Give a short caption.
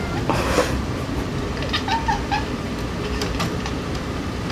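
Young cat chirping at a fly, the hunting call the uploader calls barking.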